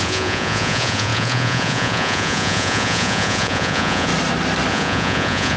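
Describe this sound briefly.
Toyota safari vehicle's engine running steadily.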